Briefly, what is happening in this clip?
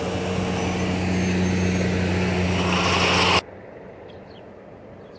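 A motor vehicle's engine running as it approaches.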